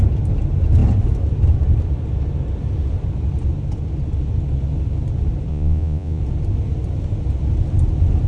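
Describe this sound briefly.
Delivery van on the move: a steady, low engine and road rumble.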